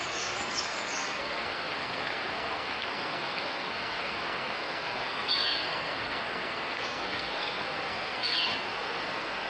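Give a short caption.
Steady hiss of outdoor ambience picked up by a trail camera's microphone.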